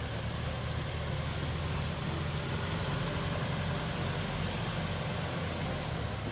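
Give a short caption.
Lifted Toyota Land Cruiser Prado's engine running steadily at low, idle-like revs as the truck crawls slowly over a rutted dirt track.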